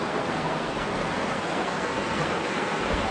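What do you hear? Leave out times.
Shallow river running over rocks and small rapids.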